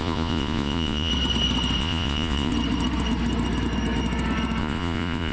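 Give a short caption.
Open-wheel race car's engine heard from on board while lapping at speed.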